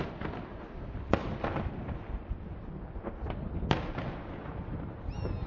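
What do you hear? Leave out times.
Aerial fireworks shells bursting.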